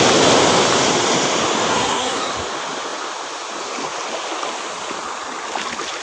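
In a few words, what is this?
ocean waves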